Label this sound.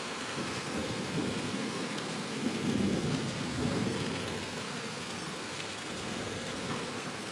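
thunder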